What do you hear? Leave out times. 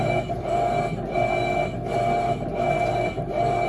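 Electrolux LT12F top-loading washing machine, fitted with a new transmission, agitating on its heavy-duty cycle.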